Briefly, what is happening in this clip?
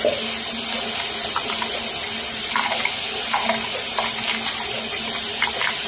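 Light, scattered clinks and scrapes of a steel ladle against a stainless mesh strainer as blended coconut paste is pressed to strain out coconut milk, with faint trickling of the liquid, over a steady low hiss.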